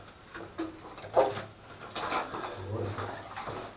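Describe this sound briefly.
Footsteps scuffing and crunching over the gravel and rubble floor of a narrow rock mine tunnel, with clothing and gear rustling. They come in irregular bursts separated by short quieter pauses, in the small-room sound of the tunnel.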